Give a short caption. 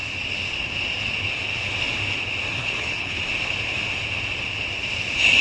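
Wind rushing over an action camera's microphone while kiteboarding on open sea, with water hissing under the board. A steady high hiss runs throughout.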